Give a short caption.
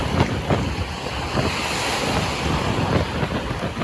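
Strong wind buffeting the microphone with a heavy, rumbling roar, over surf washing onto the beach. The hiss of the waves swells up and fades several times.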